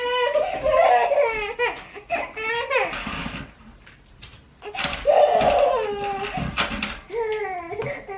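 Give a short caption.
An eight-month-old baby laughing and squealing in repeated high, warbling runs.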